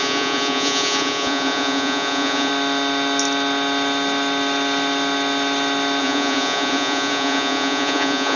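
A steady electrical hum made of several held tones, with a short hiss of airbrush spray about half a second in.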